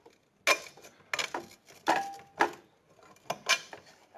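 Metal clinks and knocks from a projector ceiling-mount bracket's steel plate and its bolts and nuts being worked loose and handled, about seven separate knocks, one about two seconds in leaving a brief ring.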